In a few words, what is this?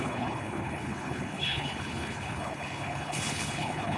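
construction machinery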